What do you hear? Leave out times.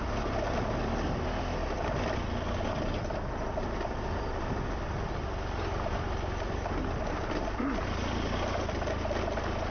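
A vehicle driving over a rough dirt track: a steady engine and tyre rumble under heavy wind buffeting on the microphone, with a few brief knocks from the rough ground.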